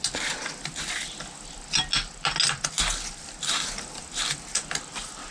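A hex key turning in the spindle of a Shimano Ultegra pedal as it is threaded tight into a crank arm: scattered sharp clicks and ticks, with a cluster of them about one and a half to two and a half seconds in.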